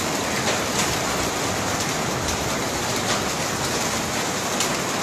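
Steady rain falling, with scattered sharper drop ticks; the rain is carrying volcanic ash and grit from an erupting volcano.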